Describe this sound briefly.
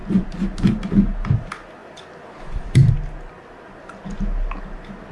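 Small metal parts and hand tools clicking, tapping and knocking on a workbench while a Penn Senator 4/0 (113H) fishing reel is worked on by hand. The clicks come irregularly with short pauses.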